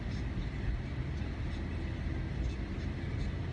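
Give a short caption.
Car engine and road noise heard from inside the cabin while driving slowly in traffic.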